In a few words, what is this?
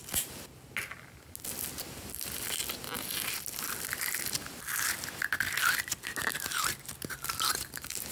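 slime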